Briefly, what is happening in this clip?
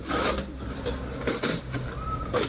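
People talking amid the clink and scrape of steel hand tools being moved on a metal workbench, over a steady low hum.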